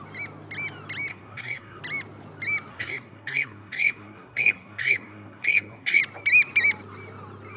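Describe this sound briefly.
Eurasian oystercatcher piping.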